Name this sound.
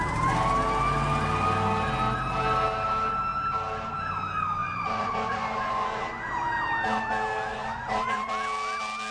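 fire engine siren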